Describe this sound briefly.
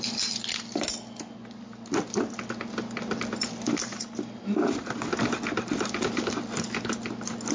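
Cardboard box and plastic packaging being handled while a box is opened: scattered taps, scrapes and crinkles.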